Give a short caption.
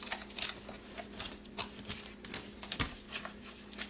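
A metal spoon stirring and scraping a dry mix of borax, washing soda and Epsom salt in a tub: a continuous, irregular run of gritty scratching and small clicks.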